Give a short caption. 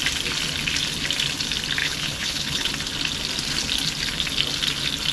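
Flour-dusted walleye fillets sizzling in hot oil in a frying pan: a steady hiss with scattered little crackles and pops.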